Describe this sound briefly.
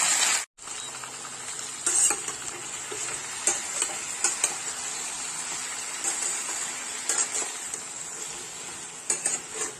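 Cubed pumpkin and potato frying in hot oil in a stainless steel pan.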